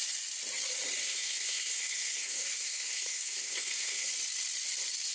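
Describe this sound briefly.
T-bone steak searing in a hot greased frying pan on a stovetop.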